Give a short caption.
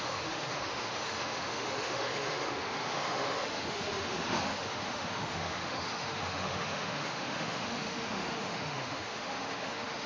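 Floodwater running steadily along a flooded street and over a broken roadside drain, with motor traffic running in the background.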